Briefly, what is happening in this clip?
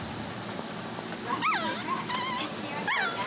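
Four-day-old Yorkshire terrier puppies squeaking.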